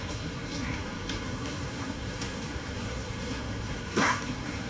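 A man coughs once, short and sharp, about four seconds in, over a steady low room hum with faint scattered clicks.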